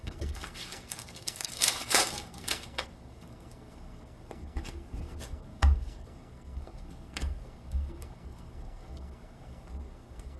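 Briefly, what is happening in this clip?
Stiff glossy trading cards being flicked and slid against one another as a stack is sorted by hand.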